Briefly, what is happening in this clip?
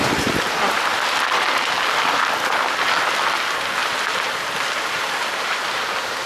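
Car rolling slowly over a rough road surface stripped of its asphalt: steady tyre and road noise heard from inside the cabin.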